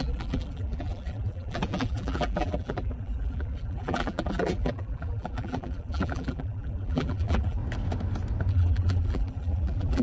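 Plastic clicks, knocks and scrapes as a cabin air filter and its cover are pushed and fitted into the plastic filter housing behind the glove box. The clicks come in clusters, about two seconds in, around four to five seconds in and again near the end, over a steady low hum.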